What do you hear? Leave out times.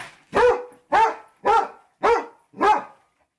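Basset hounds and a small white dog play-fighting: a run of low growls.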